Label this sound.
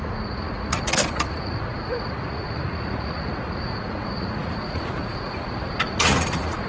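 door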